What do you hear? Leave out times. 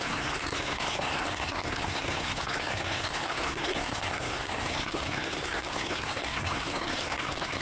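Creek water running steadily over small rocky cascades.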